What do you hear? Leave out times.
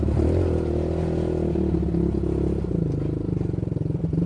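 Small ATV (quad bike) engine running while riding, its pitch rising and falling with the throttle.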